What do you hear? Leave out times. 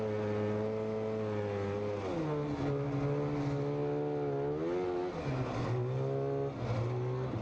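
1995 Polaris Indy Trail 500 snowmobile's two-stroke engine running under way.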